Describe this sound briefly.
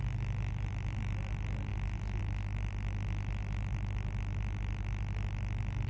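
Steady low rumble of a TCDD locomotive-hauled regional train, heard from on board, even and unbroken throughout.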